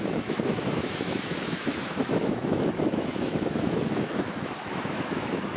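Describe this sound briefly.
Loud, fluctuating rushing noise of blizzard wind and passing road traffic.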